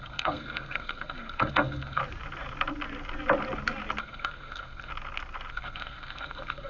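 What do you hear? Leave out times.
Outdoor ambience of an amateur football match: faint distant shouts from players and spectators, with a few sharp knocks.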